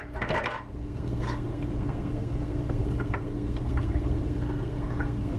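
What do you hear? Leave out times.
Hands handling small plastic toy packaging and a slime cup, with irregular clicks, taps and short rustles of plastic over a steady low hum.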